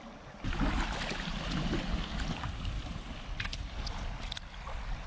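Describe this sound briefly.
Wind buffeting the microphone over the wash of shallow seawater and small waves on the shore.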